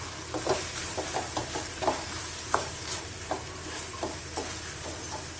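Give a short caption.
Shrimp and vegetables frying in a sauce in a nonstick wok.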